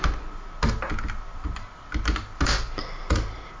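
Keys pressed one at a time: about half a dozen separate, unevenly spaced clicks as the value of 1 minus 66 over 35 is keyed in to be worked out.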